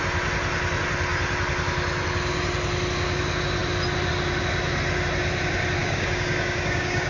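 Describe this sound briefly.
Quad (ATV) engine running steadily.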